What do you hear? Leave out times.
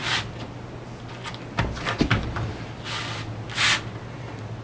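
Hands pressing and rubbing across a backing board glued to foam core, making four short swishes.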